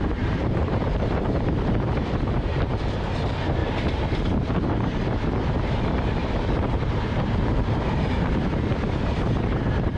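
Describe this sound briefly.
Passenger train running on the rails: a loud, steady rumble and rush of wheels and wind.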